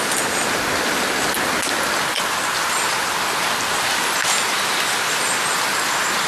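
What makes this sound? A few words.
pouring coffee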